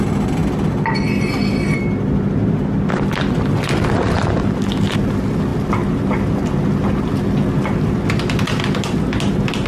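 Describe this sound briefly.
Kitchen cooking sounds over a steady low hum.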